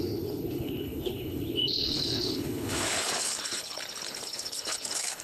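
Outdoor ambience with birds calling: a steady low background noise, a short high whistled note about two seconds in, then after a change a high steady trill with a light hiss. Near the end a few sharp clicks and rattles of tent poles and gear being handled.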